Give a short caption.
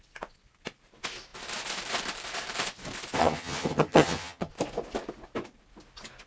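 Plastic wrapping rustling and crinkling while a small cardboard box is handled, with a few light knocks scattered through.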